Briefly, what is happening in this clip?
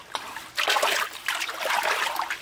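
Irregular splashing and sloshing of shallow stream water as a person wades and gropes with his hands along the bank, catching a catfish by hand.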